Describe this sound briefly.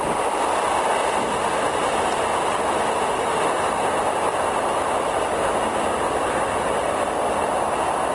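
MBTA commuter train approaching and passing close by: a low steady diesel engine drone.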